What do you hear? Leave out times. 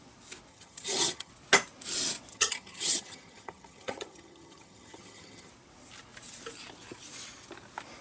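Leather lace being drawn through the lacing holes at the top of a baseball glove's web while the glove is relaced, in quick short pulls.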